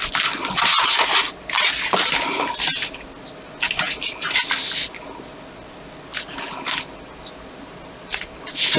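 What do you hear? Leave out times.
Paper card being handled and lifted with both hands.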